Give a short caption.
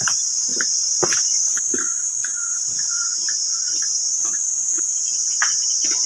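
Steady high-pitched insect chorus in forest, with irregular footsteps on a stony dirt path.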